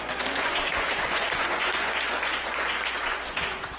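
Congregation applauding, a short round of many hands clapping that builds quickly and dies away near the end.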